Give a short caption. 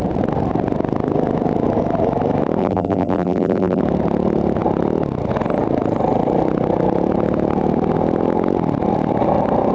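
Dirt bike engine running on the move along a rough trail, its revs rising and falling.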